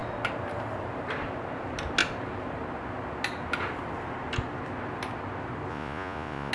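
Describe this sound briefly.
Torque wrench ratcheting on an engine bearing cap bolt as the cap is torqued back down: irregular sharp clicks over a steady background hiss.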